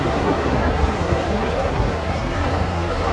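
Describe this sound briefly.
Liebherr R962 hydraulic excavator and Cat 963 track loader working in rubble: diesel engines running steadily under load, with clanks and scrapes from steel tracks and the bucket.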